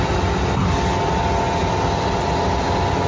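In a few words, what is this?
machinery hum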